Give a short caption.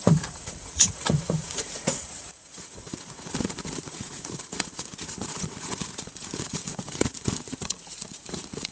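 Plastic door trim panel of a Volvo S80 being handled and fitted back onto the driver's door: scattered knocks, clicks and rubbing of plastic against the door.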